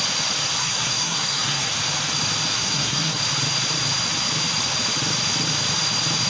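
Fast-flowing shallow river rushing over a ford, a steady rush of water with a thin steady high tone above it.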